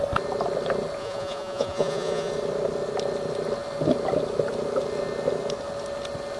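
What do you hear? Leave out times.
Underwater sound of a scuba diver breathing through a regulator.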